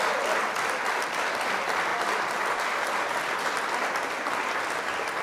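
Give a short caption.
Audience applauding.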